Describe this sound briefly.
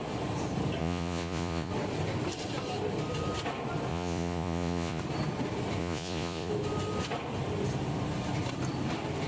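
CMD 540 automatic hardcover case-making machine running: a steady mechanical clatter of rollers and moving parts.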